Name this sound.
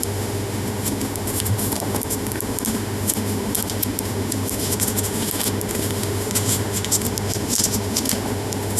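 foil wrapper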